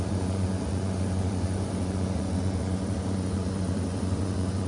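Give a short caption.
Cessna 208 Caravan's single Pratt & Whitney PT6A turboprop and propeller droning steadily in flight, heard from inside the cabin: a loud, even low hum with a thin, steady high whine above it.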